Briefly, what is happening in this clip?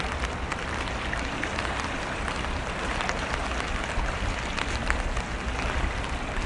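Steady rain, with scattered ticks of raindrops, and strong wind rumbling low on the microphone.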